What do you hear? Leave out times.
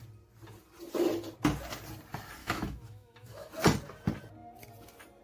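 A series of irregular knocks and clatters.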